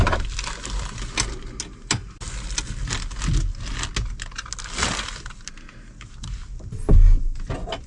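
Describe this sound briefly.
Clinks, rattles and knocks of a new tractor seat and its metal mounting hardware being handled and fitted onto the seat base.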